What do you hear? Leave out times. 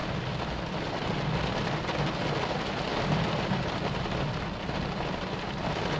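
Heavy rain falling on a car, with thunder rumbling low and long underneath.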